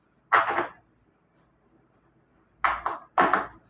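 Small metal screws and bolts clinking and rattling in the hands while a washing machine's tub halves are being bolted back together. There is a short clatter about half a second in, a few faint ticks, then two more clatters close together near the end.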